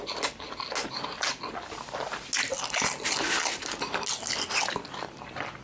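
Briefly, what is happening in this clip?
Close-miked chewing of an egg-battered beef pancake (yukjeon), with many short, sharp wet mouth clicks at an uneven pace.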